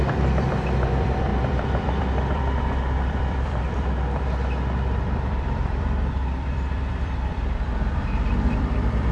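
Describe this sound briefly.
Diesel engines of a mini bulldozer and dump trucks running steadily at earthmoving work.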